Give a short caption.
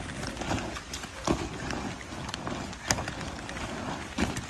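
The heavy vinyl of a deflated bouncy castle rustling and thudding as it is rolled up tightly on grass, with irregular soft knocks, scuffs and footsteps as the material is pressed flat ahead of the roll.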